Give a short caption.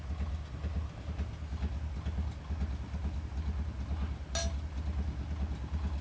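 A steady low rumble runs throughout.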